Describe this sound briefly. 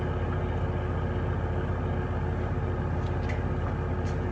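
Gorenje WA73161 washing machine with a brushless inverter motor running at a steady speed during a test wash: a constant low hum with a steady whine above it, unchanged throughout.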